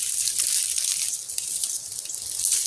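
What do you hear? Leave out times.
Irregular crinkly rustling that comes in short bursts with quieter gaps between them.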